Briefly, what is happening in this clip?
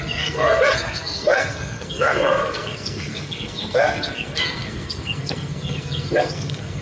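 Dogs barking repeatedly in irregular clusters of short barks, over a steady low hum.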